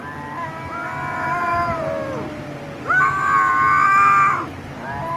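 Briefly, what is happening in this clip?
Kittens mewing in long, drawn-out cries that overlap one another.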